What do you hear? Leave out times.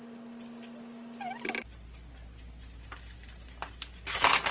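A metal knife scraping and tapping as basil pesto is spread on toast in a frying pan, small scrapes and clicks over a low steady hum.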